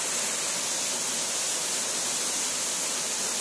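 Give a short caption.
Waterfall cascading down rock ledges into a pool: a steady, unbroken rush of falling water with a bright hiss.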